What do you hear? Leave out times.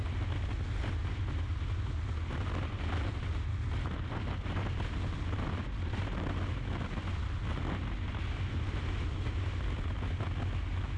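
Heavy wind buffeting and rushing over a GoPro action camera's microphone on a motorcycle riding at road speed in a strong crosswind, a loud, steady, deep rumble, with the Zanella ZR200's 200cc engine running underneath.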